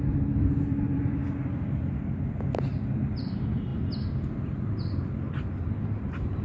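A small bird gives three short, high chirps a little under a second apart, over a steady low rumble, with one sharp click just before the first chirp.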